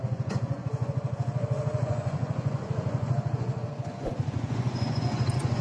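A small motorcycle engine idling steadily with a rapid, even putter.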